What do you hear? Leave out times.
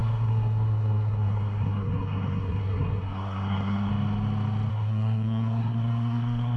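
Suzuki Bandit 650 motorcycle's inline-four engine running on the road under a steady low rumble, its note rising several times as the bike accelerates.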